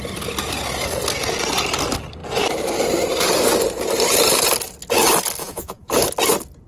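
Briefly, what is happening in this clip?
Radio-controlled crawler truck driving over loose rocks and gravel.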